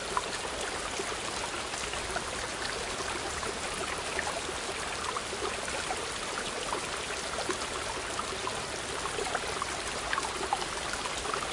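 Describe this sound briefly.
Mountain stream rushing over boulders in a small cascade: a steady sound of running, splashing water.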